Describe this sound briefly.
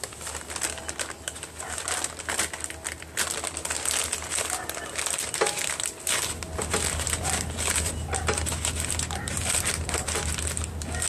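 Thin clear plastic bag crinkling and crackling in quick irregular bursts as hands wrap and bunch it over a lawn mower engine's gas cap.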